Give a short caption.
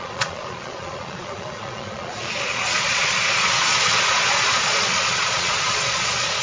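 Food going into hot oil in a wok.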